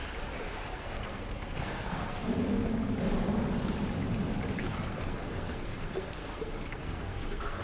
La Coupole Intérieur Helfaut, France - La Coupole - Intérieur
France métropolitaine, France, 16 February 2022, ~16:00